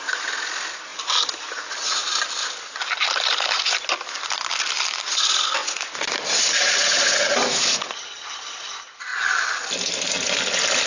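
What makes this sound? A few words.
handling noise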